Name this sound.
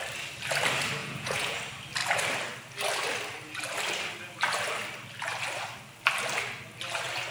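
wading footsteps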